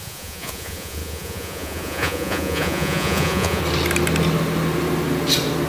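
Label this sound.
machine hum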